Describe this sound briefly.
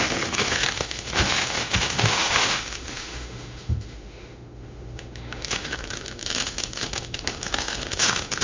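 Crinkly plastic wrapping being handled and crumpled by hand in several bouts of crackling, with short pauses between.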